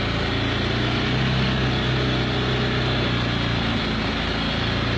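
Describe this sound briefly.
Kymco MXU 500 quad's single-cylinder four-stroke engine running under way on a dirt track.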